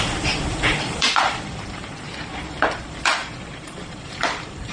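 Metal spoon stirring food in an aluminium pan: a soft scraping for about the first second, then several sharp, irregular clinks of the spoon against the pan.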